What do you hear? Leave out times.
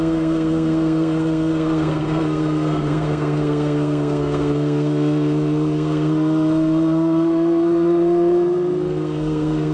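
BMW S1000XR motorcycle's inline-four engine running under way.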